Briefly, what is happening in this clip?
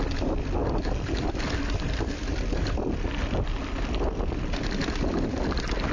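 Wind rushing over the microphone of a handlebar-mounted camera, with the rumble of a mountain bike rolling over a gravel track.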